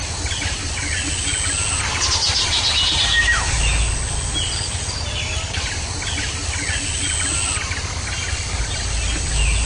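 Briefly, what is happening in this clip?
Outdoor nature ambience: scattered bird chirps and calls over a steady low rumble.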